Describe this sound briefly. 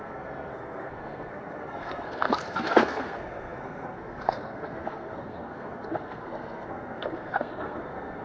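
Lake water lapping and sloshing at the shallow shoreline as a steady wash.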